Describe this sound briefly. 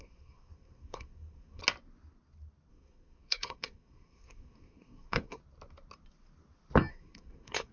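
Bearing tools and small metal parts of a bicycle's rear linkage being handled, clinking and knocking irregularly, with a few louder knocks.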